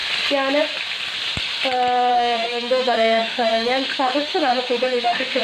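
Chopped garlic sizzling in hot oil in an iron kadai, a steady crackling hiss, with a woman's voice talking over it.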